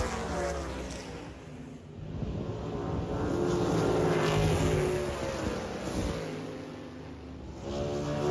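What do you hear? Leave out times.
USAC Silver Crown race car engines running at speed past the dirt track's edge.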